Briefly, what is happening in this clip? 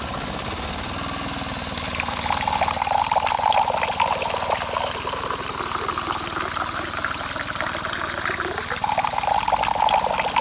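Water gushing and splashing from a miniature DIY tractor's motor-driven water pump as it sprays water drawn from a small well. The sound is steady.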